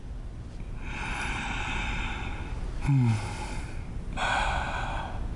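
A person breathing hard: two long, noisy breaths, with a short low grunt between them.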